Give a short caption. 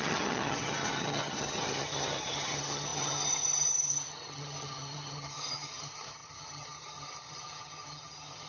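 Autorack freight cars rolling past on a curve, their wheels giving a steady high-pitched squeal.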